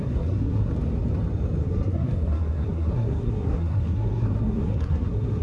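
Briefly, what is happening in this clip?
An Airbus A320-216's CFM56 engines running at takeoff thrust, heard from inside the cabin over the wing, together with the rumble of the wheels on the runway. It is a loud, steady noise with a faint steady whine on top.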